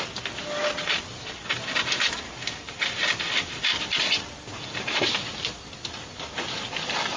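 Scissors cutting rounds out of a vanilla sponge cake sheet on baking paper: a run of faint, short snips and rustles.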